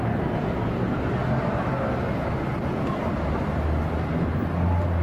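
Downtown street traffic running past, with a heavy engine rumble swelling about three and a half seconds in as a large vehicle goes by.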